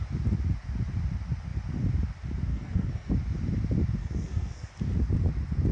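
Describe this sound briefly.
Wind buffeting the phone's microphone: a loud, irregular low rumble that rises and falls.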